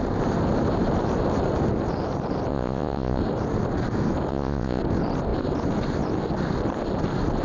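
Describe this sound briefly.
RC flying wing in flight, heard from its onboard camera: steady wind rushing over the microphone mixed with the drone of its propeller motor.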